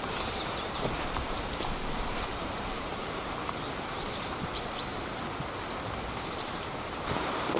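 Small songbirds giving faint, high, short chirps and little falling notes over a steady faint hiss of forest ambience, with a few soft ticks.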